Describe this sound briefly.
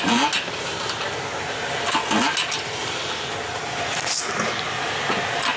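Manual lever-action french fry cutter pressing raw potatoes through its grid blade: about five separate strokes, each a sharp crunch and clack as the potato is forced through and the lever comes down, over a steady background noise.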